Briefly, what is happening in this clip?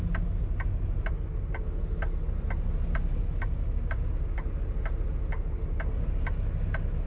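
Semi truck's diesel engine running low and steady, heard from inside the cab.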